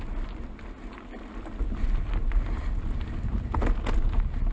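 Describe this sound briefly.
Trek Roscoe 6 mountain bike tyres rolling over gravel trail, with a steady crackle and scattered ticks from stones and the bike, and wind rumbling on the camera microphone.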